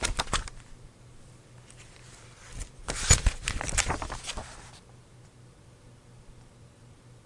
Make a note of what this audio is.
Magazine Opening & Closing d7s
A magazine opening and closing and being tossed on the desk
Recorded through an SSL 2+ through pencil condenser
Closing, Magazine, Opening